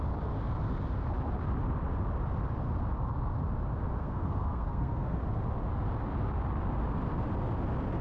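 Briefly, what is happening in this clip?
Steady road noise from a car driving on a city road: engine and tyre noise with no sudden events.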